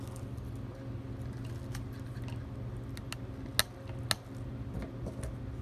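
Ribbon rustling and crinkling as a bow is pinched and looped by hand, with two sharp clicks about three and a half seconds in. Near the end comes a scissors snip cutting the ribbon, over a steady low hum.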